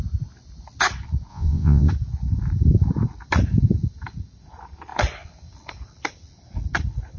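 Skateboard wheels rolling on concrete with a low rumble, broken by about eight sharp clacks of the board's tail and deck striking the ground as ollies are popped and landed. The loudest clacks come about half a second in and about four and a half seconds in.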